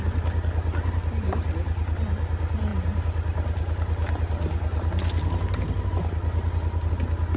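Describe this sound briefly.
Motorhome engine running with a low, rapidly pulsing drone, heard from inside the cab as the vehicle drives slowly along a gravel track.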